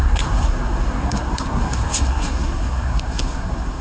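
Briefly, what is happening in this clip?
Small irregular clicks and taps of a screwdriver on the screws of a Bing carburettor's diaphragm cover as they are nipped up tight, over a low steady hum.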